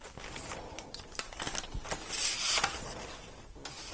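Paper and craft materials being handled on a table: faint rustling and light taps, with a louder paper swish about two seconds in.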